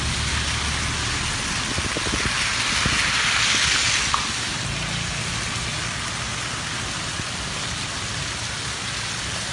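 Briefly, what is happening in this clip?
Steady rain falling on standing flood water, with a low rumble of wind on the microphone.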